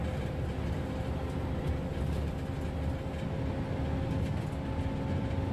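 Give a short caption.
Scania L94UB city bus cruising at steady motorway speed, heard from inside: a steady whine from its ZF Ecomat 2 automatic gearbox over engine drone and tyre and road noise.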